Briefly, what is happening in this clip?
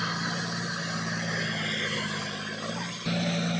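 John Deere 5050D tractor's three-cylinder diesel engine running steadily under load while driving a rotavator through wet mud.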